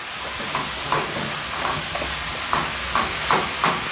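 Beef and bell peppers sizzling in a frying pan as a plastic spatula stirs them, with short scrapes and taps of the spatula against the pan several times.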